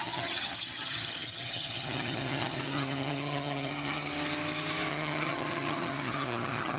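Engines of several small banger-racing cars running and revving as they race round the track together. Their overlapping engine notes rise slowly from about two seconds in.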